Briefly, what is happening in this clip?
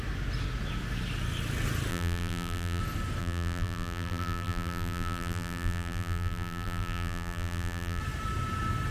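Ambulance siren over a steady low rumble of street traffic.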